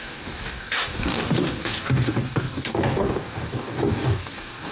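Handling noise from about a second in: irregular clicks, knocks and rustles as a plastic bag of laundry and the lid of a top-loading washing machine are handled.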